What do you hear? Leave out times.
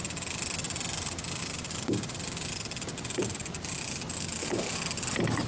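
Fishing reel being cranked slowly against a hooked fish, a steady fine ticking hiss from the reel's gears and line. A few soft knocks come at irregular intervals.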